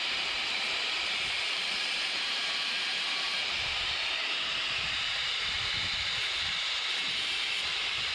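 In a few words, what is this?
angle grinder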